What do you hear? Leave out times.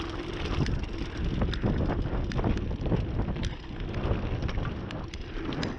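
Mountain bike riding fast down a loose dirt-and-grit trail: the tyres crunch and roll over the surface while the bike rattles and knocks over bumps, under steady wind buffeting the microphone.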